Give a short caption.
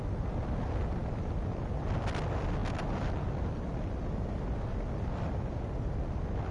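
Wind rushing over the microphone of a moving motorcycle at road speed, with the bike's engine and tyre noise underneath.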